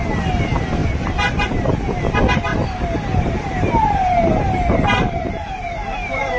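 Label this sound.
siren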